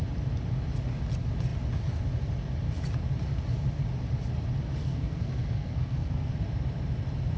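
Steady low background rumble, with a few faint light clicks of trading cards being handled.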